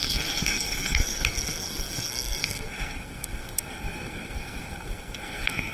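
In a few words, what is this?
fishing reel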